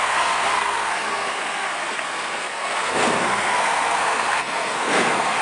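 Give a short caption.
Wrestling match audio.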